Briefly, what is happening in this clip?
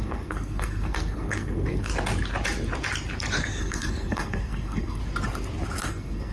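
A dachshund crunching and chewing a piece of raw carrot.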